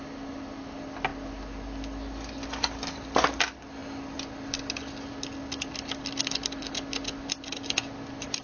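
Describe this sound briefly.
Hand tools and a circuit board being handled: irregular clicks, taps and light clatter over a steady low hum.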